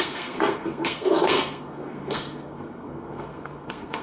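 A power cord with a plastic inline switch handled on a tabletop: a sharp knock at the start, a few lighter knocks and a brief rubbing swish of cable sliding over the surface in the next second and a half, then soft small clicks near the end.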